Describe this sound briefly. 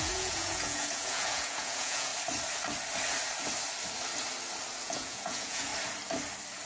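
Diced bell peppers and onion sautéing in oil in a stainless steel saucepan: a steady sizzle, with a wooden spoon stirring and scraping against the pan, giving scattered clicks.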